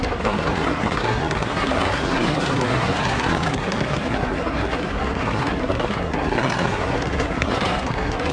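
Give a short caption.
Wind rushing over the onboard camera of a radio-controlled model plane in flight, loud and unbroken. Underneath, the plane's engine hums steadily and faintly, its tone fading in and out.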